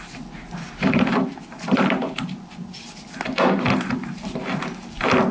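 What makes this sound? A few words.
bolt threading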